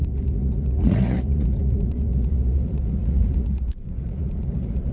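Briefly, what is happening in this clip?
Steady low engine and road rumble heard inside a vehicle's cab while it drives along a snow-covered highway.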